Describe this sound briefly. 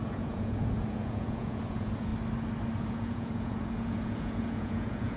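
Kobelco SK210 hydraulic excavator working, with a steady diesel engine rumble.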